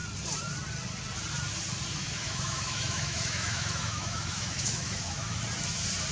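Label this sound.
monkey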